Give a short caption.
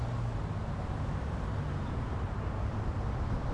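Steady road-vehicle noise, a continuous low rumble.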